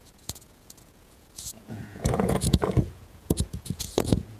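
Handling noise from a phone being picked up and moved: a few faint clicks, then from about two seconds in a quick run of rubbing, knocks and scrapes close to the microphone.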